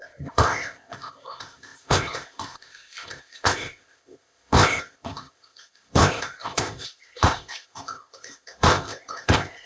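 Punches landing on the padded ball of a DIY spring-mounted reflex bag (CobraBag style). There are about a dozen sharp smacks at irregular intervals, some in quick pairs.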